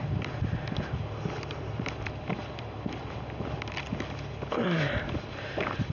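Footsteps of a person walking along a tarmac country lane, a short click roughly every half second. About five seconds in there is one short vocal sound from the walker.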